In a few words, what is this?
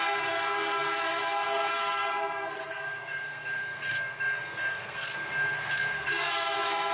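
train horn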